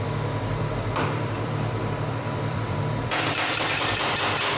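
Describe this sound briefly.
Two metal spatulas chopping ice cream base on a frosted metal cold plate.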